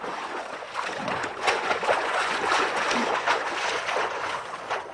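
Rushing, splashing water as a boat sinks, steady throughout and full of small splashes.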